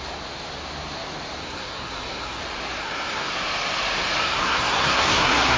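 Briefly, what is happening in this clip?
Shinkansen bullet train passing through a station at speed.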